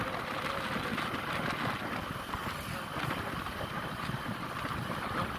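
Motorcycle riding along a paved road: steady engine and road noise, with wind buffeting the microphone.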